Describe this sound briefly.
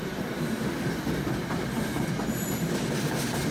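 NJ Transit passenger train pulling out, its cars rolling past close by with a steady rumble and a light clicking of wheels over the rail joints.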